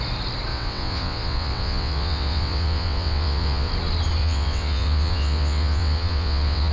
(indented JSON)
{
  "title": "水上, 埔里鎮桃米里, Taiwan - In the woods",
  "date": "2016-04-19 06:08:00",
  "description": "In the woods, Traffic Sound, Bird sounds, Crowing sounds",
  "latitude": "23.94",
  "longitude": "120.92",
  "altitude": "542",
  "timezone": "Asia/Taipei"
}